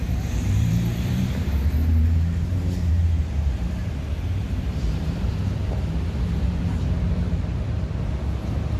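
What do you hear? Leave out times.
Street traffic.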